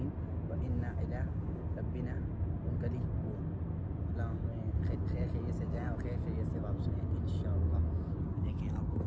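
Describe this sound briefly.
Cabin noise of a Honda car driving on a highway: a steady low rumble of road and engine, with a man speaking quietly over it.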